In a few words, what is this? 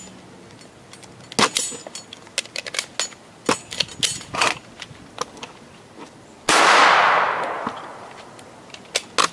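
rifle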